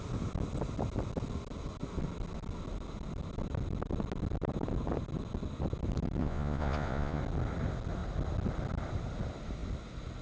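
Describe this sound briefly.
A car driving, heard from inside: steady road and engine noise with some wind on the microphone.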